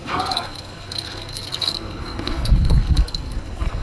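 Small metal bite-alarm bell on a ledger rod tinkling with a high, thin ring as it is handled and clipped on, with a low rumble about three seconds in.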